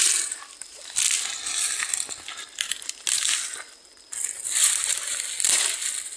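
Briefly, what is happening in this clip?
Dry coconut-palm fronds rustling as they are grabbed, pulled and torn off the tree by hand, in a series of irregular crinkly bursts.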